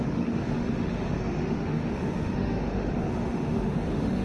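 Passenger express train's coaches rolling past along a station platform: a steady, even rumble of wheels on the rails.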